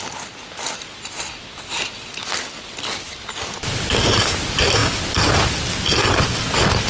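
Metal hoe blade scraping through dry, crumbly soil in repeated short strokes, about two a second, faint at first and louder from about halfway through.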